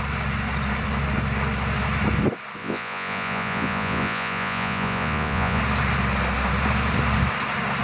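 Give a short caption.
Shantui DH17C2 bulldozer's diesel engine running steadily while the dozer pushes sand, slowly getting louder.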